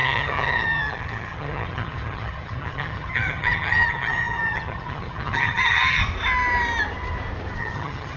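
Gamecocks (fighting roosters) crowing, three long crows one after another, each ending on a falling note.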